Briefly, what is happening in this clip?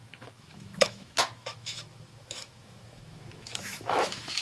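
A kitten playing in a cloth hammock: irregular scratches, taps and rustles of its claws and paws on the fabric and its frame, over a faint steady low hum.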